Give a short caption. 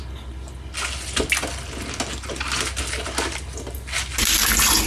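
Bok choy being washed by hand in a stainless steel bowl of water in a sink.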